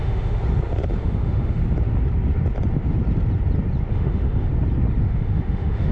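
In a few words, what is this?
wind noise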